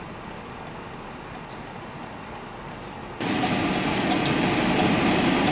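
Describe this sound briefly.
Steady engine and road noise heard from inside a car's cabin as it rolls slowly under light throttle.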